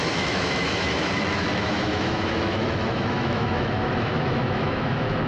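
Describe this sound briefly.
Airbus A340-500 with landing gear down passing low overhead: a loud, steady jet rumble from its four Rolls-Royce Trent 500 engines.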